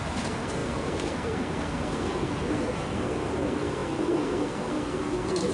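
Domestic pigeons cooing, several low wavering coos overlapping without a break.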